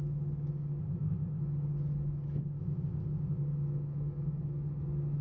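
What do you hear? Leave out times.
Airbus A320-232 cabin sound while taxiing, its IAE V2500 turbofans at taxi idle: a loud steady drone with a steady low hum and a higher tone above it. A few faint knocks come through now and then.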